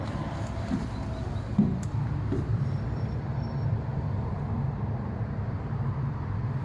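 Steady low rumble of a standing tram, with a sharp knock about one and a half seconds in and a few fainter knocks around it, as of footsteps and handling while someone climbs aboard into the driver's cab.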